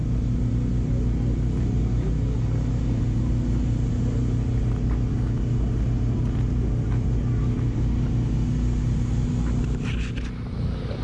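A steady, low engine hum at constant speed, easing a little near the end with a few clicks.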